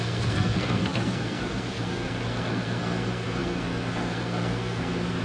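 A steady low hum under a hiss, with a brief spell of small clicks and rustling about half a second to a second in.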